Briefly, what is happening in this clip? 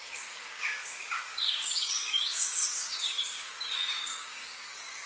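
Birds chirping and calling in short, sweeping phrases over a steady outdoor hiss of background ambience.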